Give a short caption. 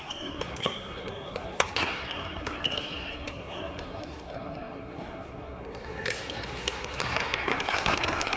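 Badminton rally.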